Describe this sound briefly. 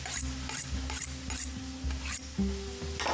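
Chef's knife being honed on a honing steel.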